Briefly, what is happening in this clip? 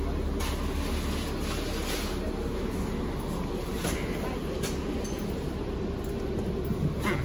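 City transit bus running, heard from inside the passenger cabin: a steady low engine and road rumble with a few short rattles and clicks.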